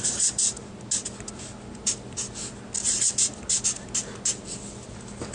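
Felt-tip marker writing on paper: a series of short, separate scratchy strokes as letters and symbols are drawn one by one.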